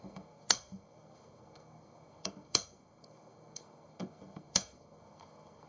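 Side cutters snipping excess component leads off the solder side of a printed circuit board: three sharp snips about two seconds apart, with a couple of fainter clicks between them.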